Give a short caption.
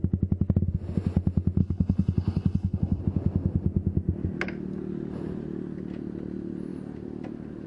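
Motorcycle engine running while riding, with a fast, even pulsing exhaust beat.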